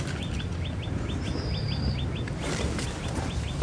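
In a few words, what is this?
animal call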